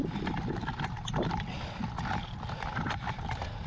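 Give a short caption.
Wind buffeting an action camera's microphone during a road-bike ride, with a dense run of irregular clicks and rattles over it.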